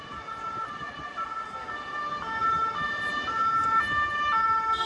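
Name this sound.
siren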